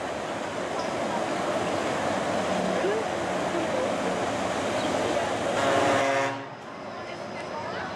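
Red electric monorail train running past on its elevated beam, heard as a steady rushing noise with background crowd voices. The sound drops away suddenly about six and a half seconds in, leaving a quieter background.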